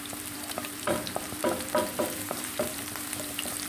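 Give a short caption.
Sliced onions sizzling in hot olive oil in a stone-coated non-stick frying pan.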